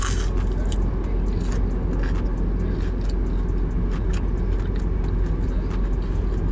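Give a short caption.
Close-up chewing of a chicken nugget, with a few short wet clicks and smacks of the mouth, over a steady low rumble in the car cabin.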